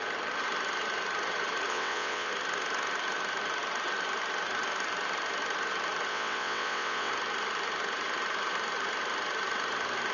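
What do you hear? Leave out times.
Film projector running.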